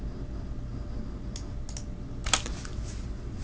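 A few scattered computer keyboard clicks over a low room hum, the first a little under one and a half seconds in and a few more close together near the end.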